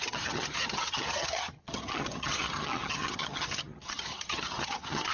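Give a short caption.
Plastic snack bags crinkling and rustling as they are handled and set into plastic storage bins, with small knocks and scrapes of the bins.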